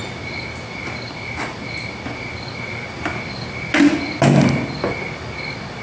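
Crickets chirping, a faint pulsing high trill. About four seconds in come two loud knocks, half a second apart, the second louder and heavier.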